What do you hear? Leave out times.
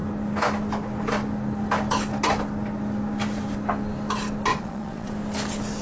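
Kitchen room tone: a steady low hum with scattered light clicks and knocks of utensils and dishes.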